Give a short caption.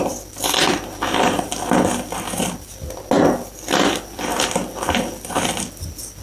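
Hands crushing and crumbling lumps of reformed gym chalk into powder.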